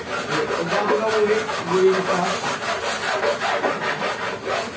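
Rough scraping or rubbing in rapid, repeated strokes.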